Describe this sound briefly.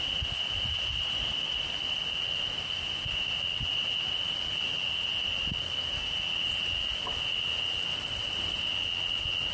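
Crickets trilling steadily on one unbroken high pitch, faint, with a few soft knocks.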